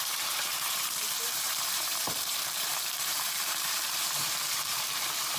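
Cubed raw beef sizzling steadily in hot oil in a stainless steel wok as it starts to brown and is stirred, with a single sharp knock a little over one and a half seconds in.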